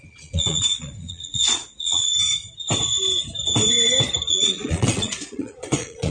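Indian Railways passenger coaches rolling past at close range, wheels clicking over the rail joints, with a steady high-pitched squeal from the wheels that starts about half a second in and stops near the five-second mark.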